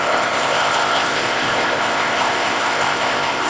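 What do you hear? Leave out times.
Milling machine running steadily, its one-inch end mill taking a light clearance pass along a slot in a cast iron lever. The pass widens the slot by about ten thousandths so that a tight-fitting pin will go in.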